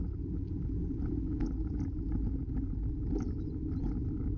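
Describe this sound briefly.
Steady low rumble of wind and tyre noise from riding a bicycle, with scattered light clicks and rattles.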